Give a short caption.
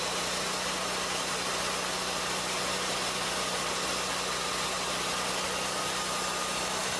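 Lucas swingblade sawmill's engine running at full throttle as the circular blade saws through the log.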